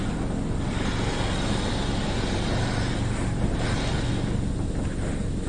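Monorail automatic car wash machine running over the car: a steady low machine hum, with spray washing over the body in surges that come and go. Heard from inside the car, muffled by the closed windows.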